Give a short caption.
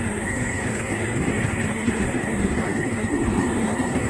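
7¼-inch gauge miniature steam locomotive running along the track, heard from the driving seat: a steady, loud mix of the engine working and the wheels on the rails.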